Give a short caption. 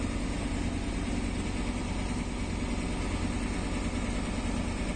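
Mercedes-Benz 1417 truck's diesel engine idling steadily during a warm-up run after standing unused for a long time, heard from inside the cab.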